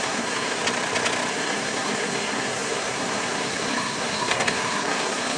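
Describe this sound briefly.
Toyota Celica's four-cylinder engine idling steadily, heard from underneath the car by the exhaust, with a few faint ticks over the even hum.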